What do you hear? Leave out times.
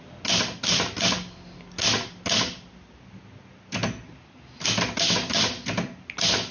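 Litton Royal 203 manual portable typewriter being typed on.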